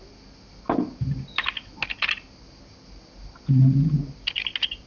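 Typing on a computer keyboard: two quick runs of keystrokes, about one and a half seconds in and again near the end. A sharp knock comes just before the first run and a short low hum around the middle.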